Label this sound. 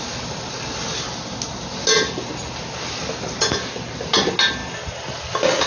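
stirring spoon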